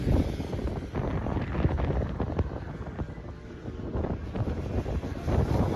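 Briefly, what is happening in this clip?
Wind buffeting the microphone hard, with racing motorcycles passing on the track beneath it.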